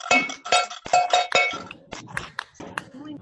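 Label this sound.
struck object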